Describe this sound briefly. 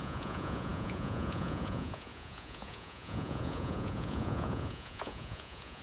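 Steady chorus of insects in the forest, a continuous high-pitched two-note drone.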